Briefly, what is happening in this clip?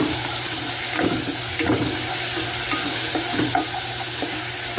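Onion, tomato and green chili sizzling in hot oil in a small saucepan with a steady hiss.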